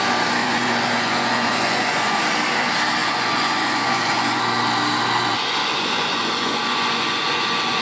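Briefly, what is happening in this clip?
Compact tractor engine running steadily at working revs while driving a rear-mounted mower through grass, with a steady whine over the engine note.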